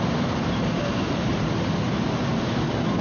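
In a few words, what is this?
tram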